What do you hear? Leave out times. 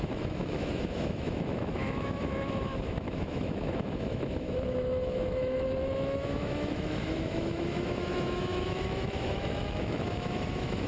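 Sport motorcycle engine at racing speed on track.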